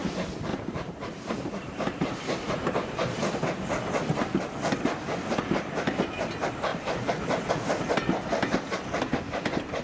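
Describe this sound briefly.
BR Standard Class 2 2-6-0 steam locomotive 78019 starting away with its train: steam hissing at the cylinders.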